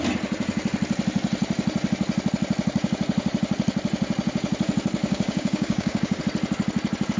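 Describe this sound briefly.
7-horsepower Kohler engine of a 1969 Cub Cadet Model 72 garden tractor running steadily, with an even, rapid pulsing beat.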